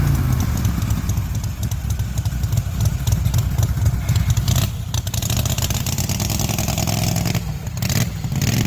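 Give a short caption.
Lifted Craftsman lawn tractor's engine running and revving under load in deep mud, its pitch rising and falling repeatedly.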